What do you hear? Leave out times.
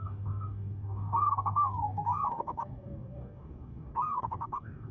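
Zebra doves (perkutut) cooing.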